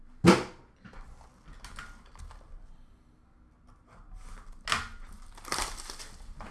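A single knock just under half a second in, like a box set down hard, then handling clicks and, from about four and a half seconds in, the crinkling and tearing of plastic shrink-wrap being stripped off a sealed trading card box.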